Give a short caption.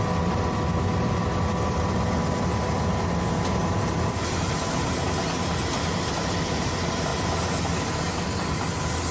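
Threshing machine, with the tractor that drives it, running steadily while threshing bean plants: a constant mechanical drone with a steady whine over it.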